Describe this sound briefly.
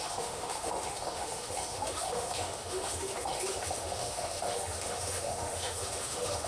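Two-tier zen-stones tabletop fountain running, water from its pump spilling over the stacked stones into the basin with a steady trickling and splashing over a low steady hum. The reservoir is only about a third full, just enough for the pump to reach, which makes it noisier than it will be when filled.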